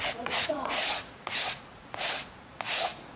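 A Pampered Chef scraper rubbed in repeated strokes over a paper print laid on wet medium on a stretched canvas, about three strokes every two seconds. It is burnishing the laser-copied image down to get full contact for an image transfer.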